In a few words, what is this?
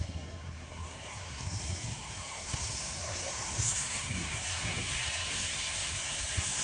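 zipline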